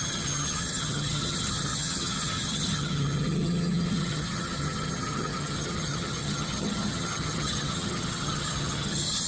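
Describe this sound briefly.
Dremel 8220 cordless rotary tool running steadily with a high-pitched whine, its small polishing wheel pressed against a copper-plated pendant to work diamond polishing compound into the surface.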